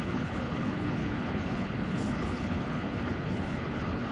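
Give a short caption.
Valmet-Strömberg MLNRV2 tram heard from inside while running on street track: a steady rumble of wheels on rail.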